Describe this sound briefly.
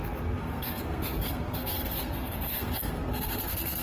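Drawing tool rubbing and scratching across sketchbook paper in continuous strokes, with a few brief pauses.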